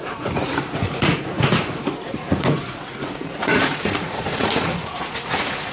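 Cardboard packaging handled: flaps and an inner carton are shifted, with scattered knocks and scrapes, the sharpest about three and a half seconds in. Plastic wrapping crinkles as it is lifted out.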